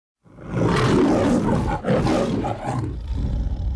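The MGM logo lion roaring, starting about half a second in: two long roars with a short break near the middle.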